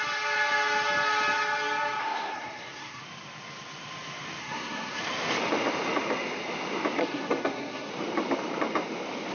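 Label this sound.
train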